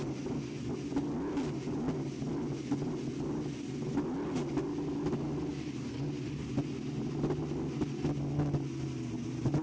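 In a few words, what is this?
car engine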